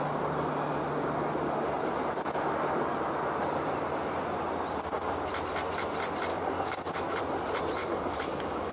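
Distant KiHa 40 diesel railcar running along the line, a low steady drone. A series of sharp clicks starts about five and a half seconds in as the railcar comes round the curve. A faint high chirp repeats about every two seconds.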